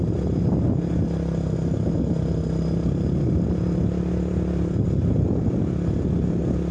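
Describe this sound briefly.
Motorcycle engine running steadily at cruising speed while riding.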